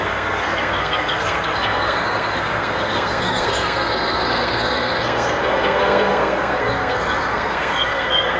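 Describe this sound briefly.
Steady drone of a lawn mower engine running.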